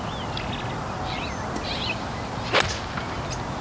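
A golf iron swung at a ball: a brief swish of the club, then one sharp crack as it strikes the ball about three quarters of the way through. Birds chirp in the background.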